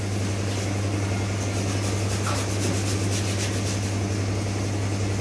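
Air compressor running steadily with a low, even hum while the spray gun is idle.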